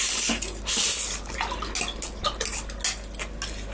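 Close-miked eating of pad thai noodles from a metal bowl with a spoon: two loud slurps in the first second and a half, then a scatter of spoon clicks and scrapes against the bowl.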